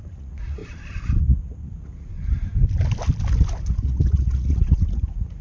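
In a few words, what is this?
fish splashing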